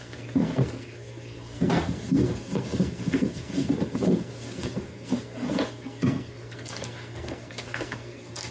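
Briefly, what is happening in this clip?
Groceries being handled and set down, with scattered knocks and taps.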